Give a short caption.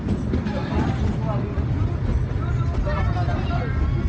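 Narrow-gauge passenger train running along the track, a steady rumble and rattle with scattered clicks from the wheels and carriage.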